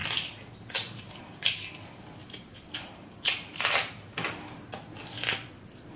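Kitchen knife scraping and shaving the bark-like skin off a cassava root, in a series of about ten short, sharp strokes at an irregular pace.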